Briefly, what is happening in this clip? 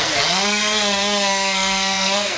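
Chainsaw revving.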